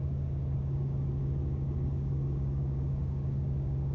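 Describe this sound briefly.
Helicopter engine and rotor running steadily in flight, heard inside the cabin as a loud, even drone with a strong low hum.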